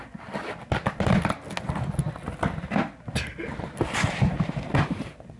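Handling noises: rustling and scraping with several sharp knocks or clicks, the loudest about one, three and five seconds in.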